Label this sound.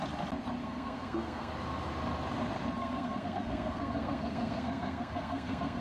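dump truck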